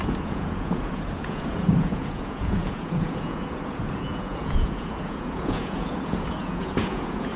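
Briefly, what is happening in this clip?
Footsteps on weathered wooden boardwalk planks, irregular knocks and creaks, over a steady low background rumble.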